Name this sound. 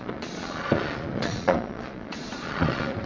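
tube cutter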